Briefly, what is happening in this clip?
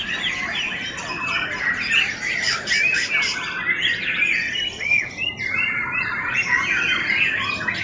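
Many caged white-rumped shamas singing against each other at once: a dense, unbroken tangle of quick whistled and chattering phrases.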